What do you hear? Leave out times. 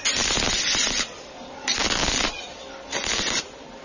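Stick-welding arc crackling and sizzling as a flux-coated electrode lays short welds on a steel tube, in six separate bursts.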